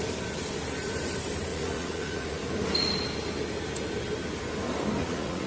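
Shopping cart wheels rolling across a hard store floor, a steady low rumble and rattle over store background noise, with one brief faint high beep about two and a half seconds in.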